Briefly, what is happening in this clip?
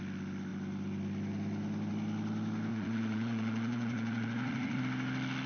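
Robinson R44 helicopter's six-cylinder Lycoming piston engine and rotor running on the ground.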